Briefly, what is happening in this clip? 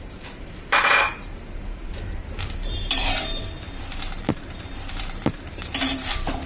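A metal spatula scraping and clinking against a steel kadhai as fresh curry leaves are turned in it for roasting.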